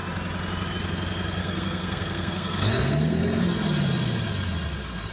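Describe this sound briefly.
1994 Ford F-350's 7.3 L PowerStroke turbo-diesel V8 running straight-piped.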